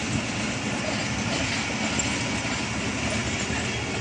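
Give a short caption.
A long passenger train's coaches running past on the rails: a steady, even noise of steel wheels on track.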